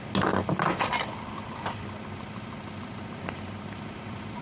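A small, nearly empty glue tube being squeezed hard, with air and glue sputtering out of the nozzle in two short, rough bursts about half a second apart.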